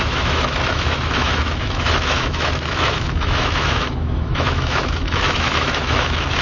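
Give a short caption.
Heavy rain pelting a moving car's windshield and roof, heard from inside the car as a dense crackling hiss over a steady low rumble of tyres and engine on the wet highway.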